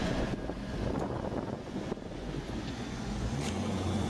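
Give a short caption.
Engine and drivetrain of an off-road vehicle heard from inside its cab as it drives a rough dirt trail: a loud, low rumble that rises and falls in steps with the throttle, with a few sharp knocks from bumps along the way.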